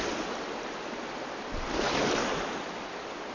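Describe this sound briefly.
Rowing boat's oars pulling through water.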